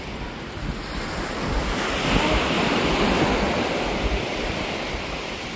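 Sea surf washing on the beach, with wind buffeting the microphone; the rushing grows louder from about one and a half seconds in and eases off again.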